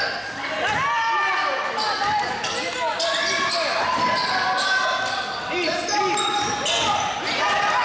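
Basketball game on a hardwood gym floor: the ball dribbling and bouncing, sneakers squeaking as players cut and stop, and scattered shouts from players and spectators, all echoing in the gym.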